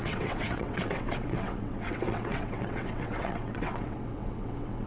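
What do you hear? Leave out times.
Wooden spoon stirring milk into a creamed peanut butter mixture in a bowl: soft, irregular scraping and sloshing over a steady low hum.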